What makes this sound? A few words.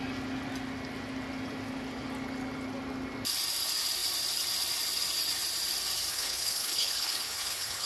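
water tap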